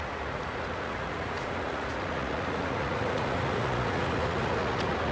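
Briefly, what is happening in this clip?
An engine running steadily under a broad rushing noise.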